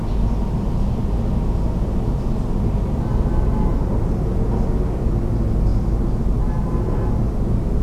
doors, Karl Liebknecht Straße, Berlin, Germany - wind through front door crevice, inside and outside merge
softened sounds of the city, apartment building and a room
Sonopoetic paths Berlin
Berlin, Deutschland, European Union